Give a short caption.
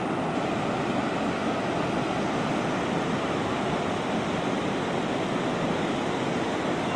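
Steady rushing noise of ocean surf breaking along a sandy beach.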